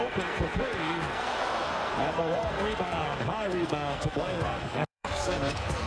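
Basketball game sound from the court: a ball bouncing on the hardwood amid arena noise and voices. The audio cuts out completely for a moment near the end.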